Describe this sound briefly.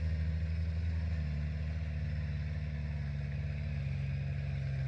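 Kubota DC-70 combine harvester's diesel engine running under load, a steady low drone.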